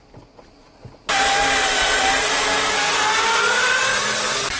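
A few faint clicks, then about a second in a small cordless screwdriver starts and runs steadily with a wavering whine, driving screws into a metal drawer slide.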